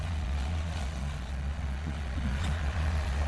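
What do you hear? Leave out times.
Small crawler bulldozer's diesel engine running steadily as it pushes soil.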